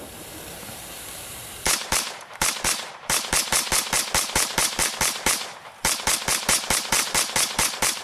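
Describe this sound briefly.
AR-57 rifle firing 5.7×28 mm rounds from its 50-round top-loaded magazine.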